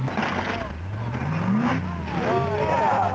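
Rock crawler buggy's engine running under load as it crawls over rocks, revving up with a rise in pitch about half a second in, then settling back to a steady low run.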